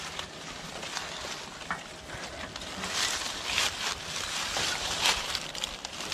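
Aluminium climbing tree stand being handled against a tree trunk: rustling of its fabric seat and of dry leaves, with scattered light clicks and clanks from the frame and cables.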